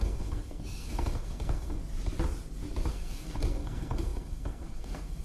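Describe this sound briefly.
Whiteboard eraser wiping a whiteboard in repeated rubbing strokes.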